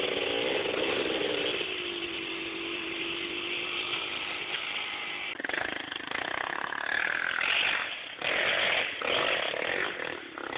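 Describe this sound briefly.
Enduro dirt-bike engines revving hard under load as riders climb a steep hill, the pitch repeatedly rising and falling as the throttle is worked.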